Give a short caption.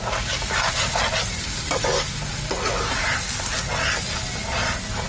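Metal spatula stirring and scraping thick semolina halwa around a nonstick frying pan, with repeated irregular scraping strokes over a soft sizzle of ghee.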